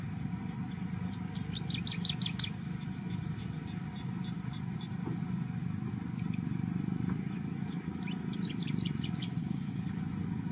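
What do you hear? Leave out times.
Forest ambience: a steady high insect drone and runs of short, rapidly repeated bird chirps over a constant low rumble.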